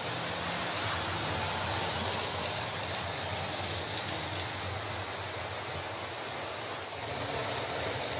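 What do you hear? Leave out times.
Many OO gauge model trains running on the layout at once: a steady running noise of their small electric motors and wheels on the track.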